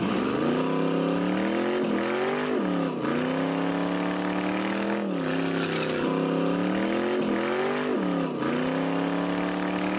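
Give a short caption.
Drag car engine revving hard during a burnout on slicks. Its pitch climbs, falls back sharply, and climbs again several times at a steady loud level.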